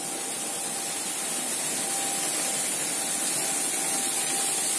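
Grain pouring in a steady stream from an overhead conveyor spout onto a heap: a continuous even hiss, with a faint steady whine beneath it.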